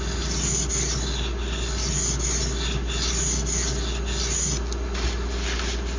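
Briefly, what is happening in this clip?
Pocketknife's 1095 carbon-steel blade being ground on a Shapton Glass whetstone: a few light clicks as the blade is set down.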